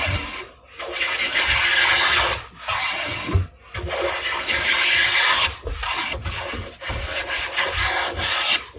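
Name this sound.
hand plane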